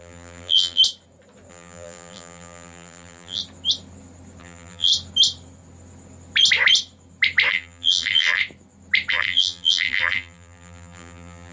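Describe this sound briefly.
Caged quails calling: short, sharp notes in quick groups of two or three, several birds answering one another.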